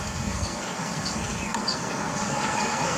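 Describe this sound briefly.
Ford Police Interceptor Utility SUV approaching on a paved road.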